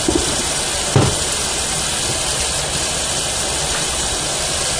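A single sharp knock on the tabletop about a second in, with a couple of faint taps just before it, over a steady hiss.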